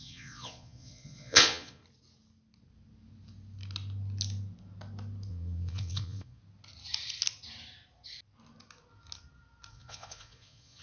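Yellow adhesive tape pulled off its roll and pressed down over a metal cover plate, with crackly tearing and peeling sounds and a sharp snap about one and a half seconds in. A low hum runs for a couple of seconds in the middle.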